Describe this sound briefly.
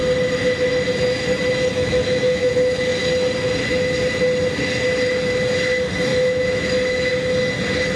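Airbus A400M's Europrop TP400-D6 turboprop engines running with a steady high whine.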